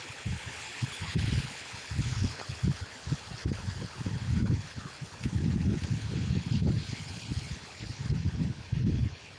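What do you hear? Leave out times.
Strong, gusty cyclone wind.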